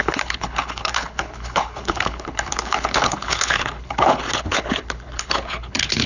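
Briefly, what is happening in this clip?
Clear plastic blister packaging being pulled and torn off the cardboard backing of a die-cast toy car's package.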